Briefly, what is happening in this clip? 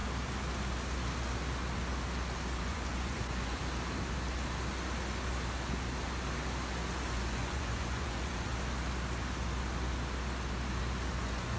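Steady low drone of a WWI SPAD biplane's engine in flight, with an even hiss of rain over it, unchanging throughout.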